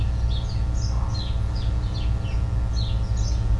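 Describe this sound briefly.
Small birds chirping.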